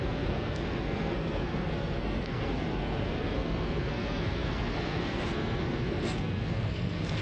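Steady rushing hiss of compressed air as the EU06 electric locomotive's air reservoirs fill from a 9 bar supply.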